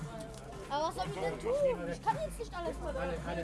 berlin, werbellinstraße: flohmarkt, imbiss - the city, the country & me: flea market, snack stall
woman putting bottles in the fridge, venders and visitors of the flea market
the city, the country & me: april 17, 2011
Berlin, Germany, 17 April